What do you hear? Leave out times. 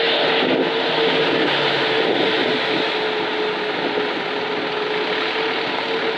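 Optare Solo single-deck bus driving past.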